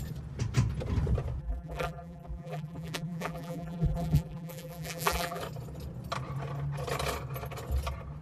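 Ignition keys jangling, with a run of sharp clicks and rattles as the key is worked toward the glow position, over a steady low hum.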